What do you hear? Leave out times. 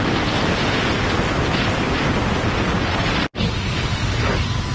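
Heavy wind noise roaring on the microphone of a Royal Enfield Continental GT 650 ridden at speed, with the 650 parallel-twin engine running underneath.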